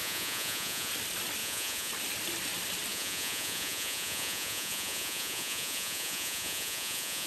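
Shallow river water running, a steady even hiss.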